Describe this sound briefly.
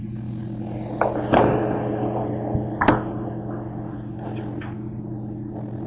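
A few sharp knocks and clatters of things being handled and set down on a kitchen counter, over a steady low hum.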